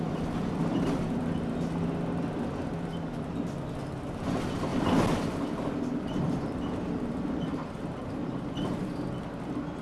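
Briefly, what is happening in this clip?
Mitsubishi Fuso Aero Midi KK-MK27HM medium-size non-step bus running between stops, its diesel engine note rising and falling with the gears over steady road noise.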